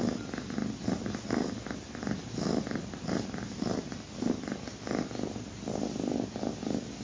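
A kitten purring faintly and steadily while being stroked on the head, a sign that it is content.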